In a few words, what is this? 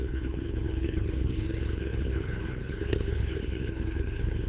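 motorcycle engine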